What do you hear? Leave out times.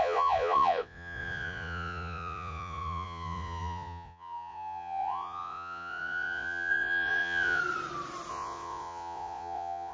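A fire engine's siren.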